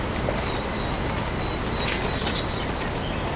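Wind buffeting the microphone, a steady low rumble. A faint thin high tone runs through the first half, and a few sharp clicks come a little over two seconds in.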